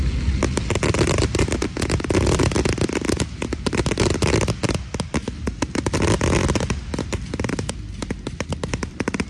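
Aerial fireworks going off in a dense, rapid barrage of bangs and crackling over a low rumble. It starts about half a second in and thins out near the end.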